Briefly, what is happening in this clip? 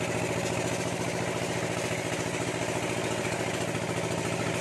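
A vehicle engine running at a steady, even drone, with a hum that holds one pitch throughout.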